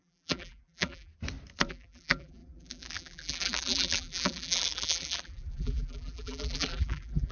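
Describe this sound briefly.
Papery onion skin crackling and tearing as an onion is peeled and cut with a knife by hand, after a few sharp knocks.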